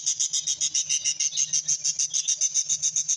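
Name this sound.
budgerigar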